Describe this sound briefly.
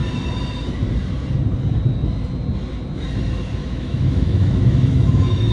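Caltrain passenger train running on the rails, heard from inside the car: a steady low rumble with thin high wheel-squeal tones.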